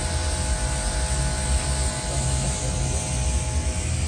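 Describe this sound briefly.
Steady low hum with a few faint, steady higher tones over a soft, even hiss.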